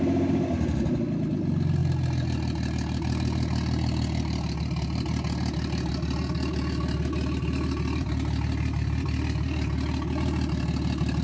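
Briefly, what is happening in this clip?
Turbocharged VR6 engine running on its first start after the turbo conversion.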